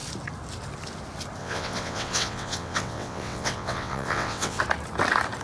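Scattered crackles and crunches of dry straw, leaves and dirt being trodden, with sharp little clicks; they grow busier about one and a half seconds in and are thickest near the end.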